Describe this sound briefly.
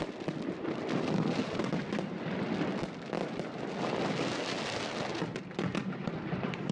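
Professional fireworks display going off: dozens of sharp bangs at an irregular pace from shells bursting overhead, over a continuous crackling hiss.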